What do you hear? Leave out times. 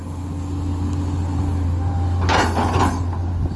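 JCB 210 excavator's diesel engine running steadily under work.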